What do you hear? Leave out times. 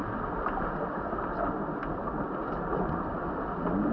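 Muffled underwater noise of a swimming pool with swimmers and scuba divers in it, picked up by a camera underwater: a steady rushing and bubbling, with faint scattered clicks.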